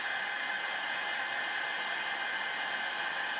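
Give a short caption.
Handheld craft heat tool blowing hot air to dry wet ink and paint on a journal page.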